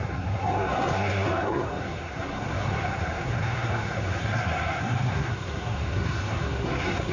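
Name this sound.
freight train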